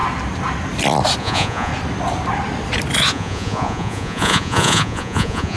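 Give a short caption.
Shih Tzu growling in play, a stick clamped in its mouth, guarding it in a tug-of-war game: a few short growls.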